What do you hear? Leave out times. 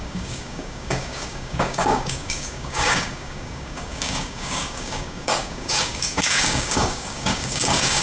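Cardboard hobby box of trading-card packs being opened and its foil-wrapped packs handled and torn.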